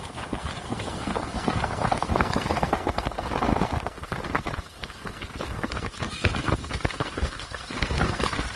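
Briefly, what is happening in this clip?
Wind buffeting the microphone in irregular gusts, over the sound of a Toyota Tacoma pickup driving across a dusty dirt flat. The rumble swells and eases a few times.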